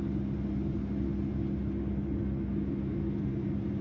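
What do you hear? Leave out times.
Steady in-flight cabin noise of a Boeing 757-200 airliner, heard from a window seat beside the wing and engine. A low, even engine drone and rushing air run throughout, with a steady hum in it.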